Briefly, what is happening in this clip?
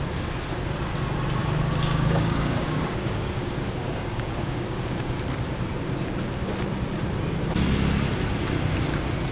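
Steady roadside traffic rumble, with occasional metallic clinks and oil being poured from a plastic pouch onto a flat steel roti griddle.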